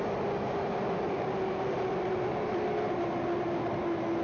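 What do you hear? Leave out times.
Singapore MRT train running through a tunnel, heard from inside the carriage: a loud, steady rumble of wheels and running noise, with an electric motor whine that slides slowly lower in pitch.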